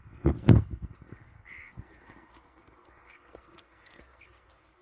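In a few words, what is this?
budgerigar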